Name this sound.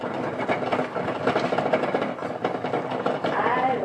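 background noise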